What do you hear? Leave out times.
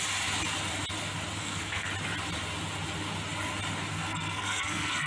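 Wet bottle gourd pieces hitting hot oil and fried onions in a kadai.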